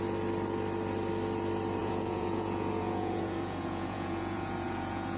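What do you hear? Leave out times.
Laguna Smartshop J8 CNC machine running.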